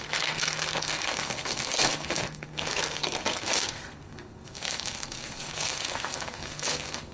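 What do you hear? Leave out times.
Clear plastic wrapping crinkling as it is pulled and stripped off a rolled canvas, in irregular handfuls.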